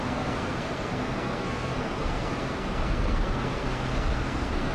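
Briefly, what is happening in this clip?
Diesel locomotive engines running at a steady pitch: a low, even hum under a steady rushing noise.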